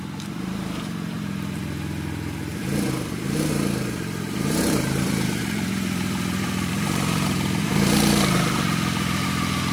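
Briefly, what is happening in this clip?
Porsche 911 GT2 RS's 3.8-litre twin-turbo flat-six exhaust, idling with about a dozen short throttle blips that rise and fall quickly.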